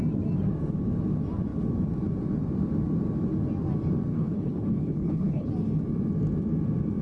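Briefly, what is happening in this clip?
Steady jet engine and airflow noise inside a Boeing 737 cabin during the climb after takeoff: a loud, even rumble.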